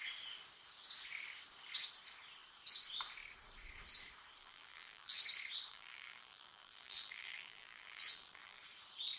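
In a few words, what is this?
bird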